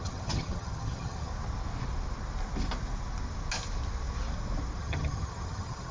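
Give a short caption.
Scattered light clicks and knocks of hands working the door window glass and its frame on a truck door, a few at a time.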